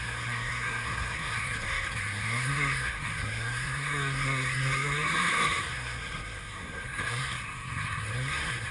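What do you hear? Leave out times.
Snowmobile engine running under the rider, revving up and dropping back again and again as it ploughs through deep snow, over a steady rushing hiss.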